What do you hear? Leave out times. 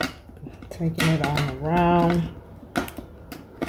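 Nippers snipping cured resin drips off the edges of a resin-coated plastic purse shell.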